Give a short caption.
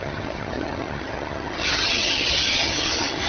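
Cardboard box being handled and opened.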